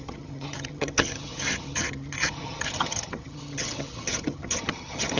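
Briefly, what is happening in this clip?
Hand ratchet clicking in short, irregular runs, with light metal clinks, as the negative battery cable's clamp nut is tightened onto the battery post.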